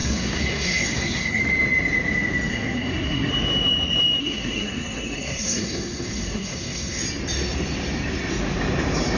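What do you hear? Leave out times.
Freight cars rolling past close by: the steady rumble of steel wheels on rail.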